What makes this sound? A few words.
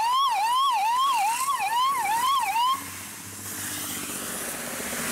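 ambulance siren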